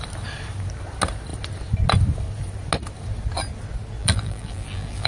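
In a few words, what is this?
chopping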